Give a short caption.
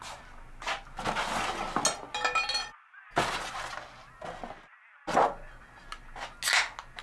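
A plastic cooler's lid is lifted and a can is pulled from inside with some clattering.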